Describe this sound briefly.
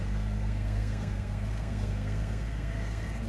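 Diesel engine of a semi truck loaded with barley, heard from inside the cab, pulling under load with its pitch stepping up and down as it shifts through the gears.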